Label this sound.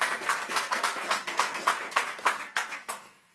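applause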